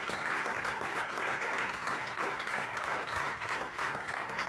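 Wedding guests applauding: many hands clapping together, dense and unbroken.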